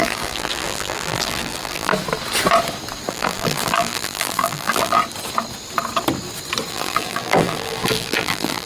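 Light footsteps of a person and a dog on forest dirt and leaf litter, with scattered sharp clicks and knocks from handling a wooden stick gate. A faint high steady tone runs underneath until about two-thirds through.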